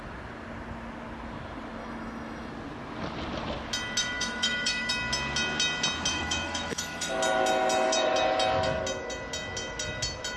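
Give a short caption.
Diesel freight locomotive's multi-tone air horn sounding for a level crossing.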